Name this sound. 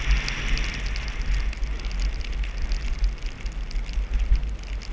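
skis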